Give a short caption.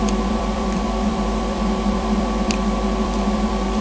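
A steady hum: a low drone with several fixed tones over a faint hiss, unchanging throughout, with a few faint ticks.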